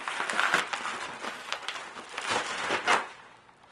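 Bubble wrap and plastic packaging crinkling and rustling as it is handled and pulled off a box, dying away about three seconds in.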